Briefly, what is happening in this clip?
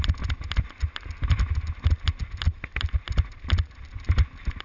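Mountain bike riding fast down a dirt singletrack, heard from a camera mounted on the bike: a constant clatter of knocks and rattles as the bike and mount jolt over the rough trail. A low wind rumble on the microphone rises and falls with the speed.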